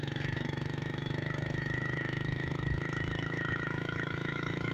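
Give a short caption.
Small motorcycle engine running at a steady road speed, with a constant high whine over the engine note.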